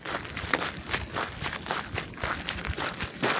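Footsteps crunching on a loose gravel and stone road, a steady walking rhythm that cuts in just after the start.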